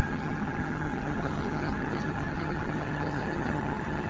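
Madrid Metro train running at speed through a tunnel, heard from inside the carriage: a steady loud rumble of wheels on rails with a thin steady whine over it.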